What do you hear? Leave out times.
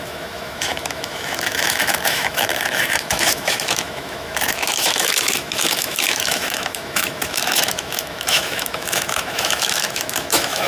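Fiskars Easy Action scissors snipping through fabric and parchment paper in short, irregular cuts, with the paper crinkling as it is handled and turned.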